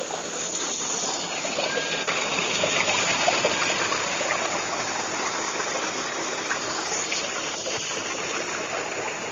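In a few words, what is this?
stream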